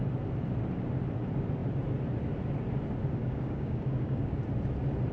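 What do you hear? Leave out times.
Steady low rumble of a moving car heard from inside the cabin: engine and tyres on a snow-covered road.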